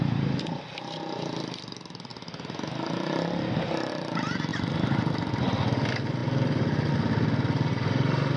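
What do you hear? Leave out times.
Royal Enfield 350's single-cylinder engine running steadily as the motorcycle labours uphill in first gear on a rough, wet stony road.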